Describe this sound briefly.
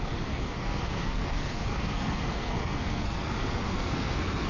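Wind buffeting the microphone over a steady wash of ocean surf.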